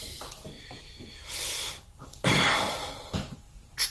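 A man breathing audibly, a few breaths with no voice in them, the loudest about two seconds in.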